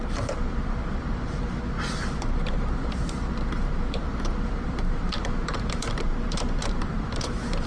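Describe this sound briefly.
Irregular clicking of a computer keyboard and mouse, single clicks and short clusters.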